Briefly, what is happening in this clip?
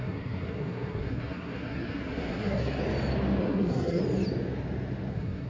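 Motor vehicles passing on a road, each one swelling and fading.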